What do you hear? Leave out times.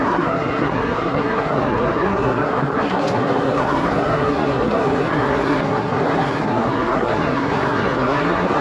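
Fat 26 x 4.8 inch tyres of a Himiway Cobra electric bike rolling steadily over a gravel road, with wind noise on the microphone.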